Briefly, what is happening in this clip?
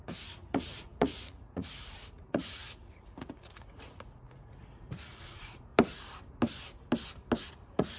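A hand squeegee rubbing across matte vinyl wrap film on a truck hood, working out an air bubble trapped under the film. It makes about fifteen quick scraping swipes at uneven intervals.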